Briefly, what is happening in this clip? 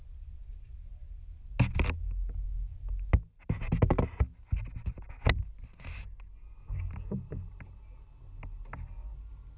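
Steady low rumble of wind and motion on a small offshore fishing boat, broken by irregular sharp knocks and rattles.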